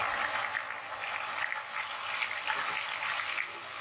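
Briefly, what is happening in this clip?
Ghevar batter deep-frying in hot oil in a deep aluminium pot: dense sizzling and crackling of frothing oil.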